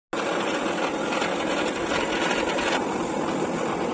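Motor-driven cast-iron grinding mill running steadily, grinding soaked cashews into paste. The noise begins abruptly about a third of a second in and is a constant, even grinding.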